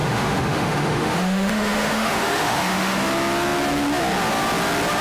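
Lamborghini Gallardo's V10 engine accelerating hard, its note rising steadily in pitch, then breaking off about three and a half seconds in for a gear change and pulling again near the end.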